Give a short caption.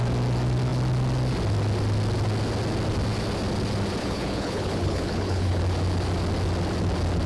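Classic racing sidecar outfit's engine running hard at racing speed, heard from on board with heavy wind noise over the microphone.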